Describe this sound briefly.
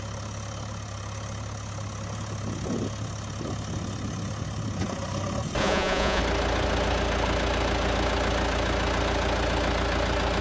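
Engine running steadily.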